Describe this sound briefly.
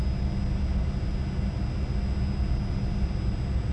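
Cabin noise of a Fokker 100 on the ground at low power: a steady low rumble from its rear-mounted Rolls-Royce Tay turbofans with a thin, steady high whine over it.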